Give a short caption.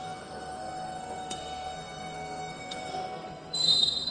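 Steady ambient noise of an indoor basketball hall, with a faint steady hum and a few faint high clicks.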